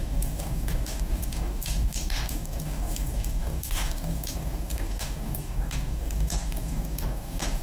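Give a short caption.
Wood fire of logs and twigs burning in a fireplace, crackling and popping irregularly over a steady low rumble.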